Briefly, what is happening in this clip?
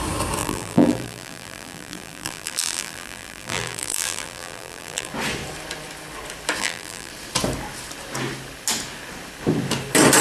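Utility knife scoring a sheet of wood veneer along a steel ruler, with the ruler and veneer being handled: a string of short, uneven scrapes and clicks.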